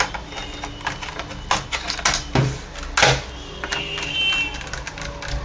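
Scattered clicks and knocks of hands and a small screwdriver on the plastic underside of a Dell Inspiron 15R laptop as its bottom cover is pressed into place and screwed down, the loudest knock a little past halfway.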